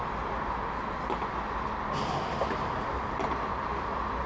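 Padel ball struck by rackets during a rally: two sharp pops about two seconds apart, with a fainter knock between them, over steady background noise.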